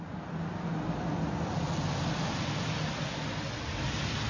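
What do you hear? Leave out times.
A car passing on the street.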